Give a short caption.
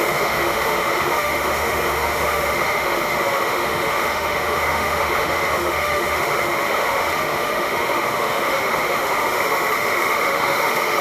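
Butane camp stove burner running at full flame under a kettle, a steady rushing hiss.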